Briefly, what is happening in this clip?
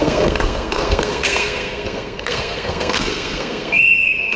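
Roller hockey play: sharp clacks of sticks and puck on the rink floor and boards.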